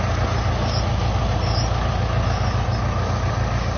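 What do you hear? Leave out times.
Small farm tractor's engine running steadily as it hauls a load of coconuts.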